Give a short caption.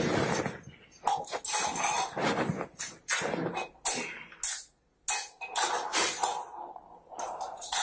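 Muffled, indistinct talk mixed with rustling and repeated clicks and clinks of handling noise, several dropouts between them.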